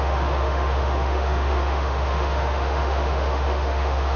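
Ibara Railway IRT355 diesel railcar idling, a steady low engine hum.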